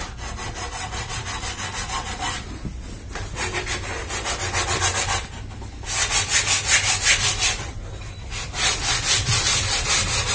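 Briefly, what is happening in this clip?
Sandpaper rubbed by hand over the pine wood of a bed frame, in quick back-and-forth strokes with several short pauses.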